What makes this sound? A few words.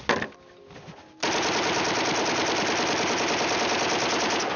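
rifle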